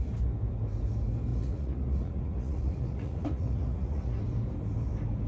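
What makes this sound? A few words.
train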